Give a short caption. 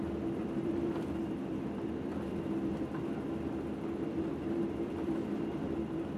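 Cabin noise of a Boeing 747-8i taxiing: the steady drone of its engines at taxi power heard through the fuselage, with a faint high whine over it. A few faint knocks come through now and then.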